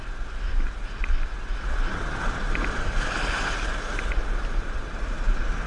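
Sea surf breaking and washing around rocks, with wind rumbling on the microphone; one wave surge is loudest from about two to four seconds in.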